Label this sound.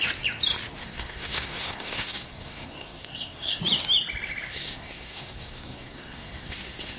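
digging by hand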